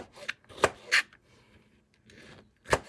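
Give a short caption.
Kitchen knife dicing green bell pepper on a plastic cutting board.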